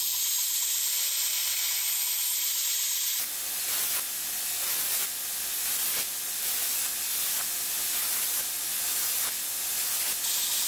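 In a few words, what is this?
belt grinder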